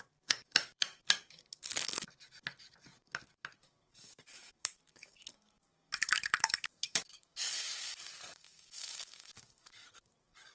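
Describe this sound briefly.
Hand-made kitchen sounds of food prep: a long string of sharp taps, clicks and knocks from handling packaging and plastic lunchbox containers on a countertop.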